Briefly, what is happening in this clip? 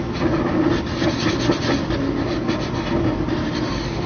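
Felt tip of a Sharpie King Size permanent marker rubbing back and forth on paper in quick repeated strokes, colouring in a solid black area. Faint throughout.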